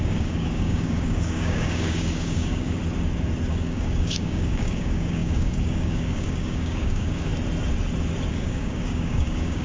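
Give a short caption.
Steady engine hum and road noise heard from inside a moving road vehicle, with no change in speed or gear.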